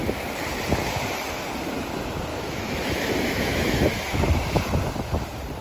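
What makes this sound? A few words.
ocean waves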